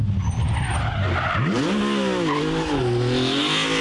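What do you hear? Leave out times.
Rally cars driven flat out past one after another, including a Peugeot 208 R5 and a BMW E36. Their engines rev up through the gears and drop sharply on lifts and downshifts, and the tyres squeal and skid in places.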